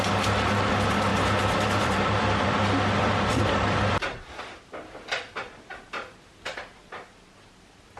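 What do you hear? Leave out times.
Metal cooking utensils scraping and clinking against a frying pan and a plate, in scattered strokes with a few sharp clinks.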